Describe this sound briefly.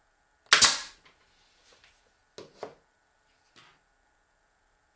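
Nail gun firing nails into plywood joints.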